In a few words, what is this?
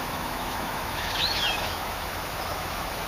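outdoor ambience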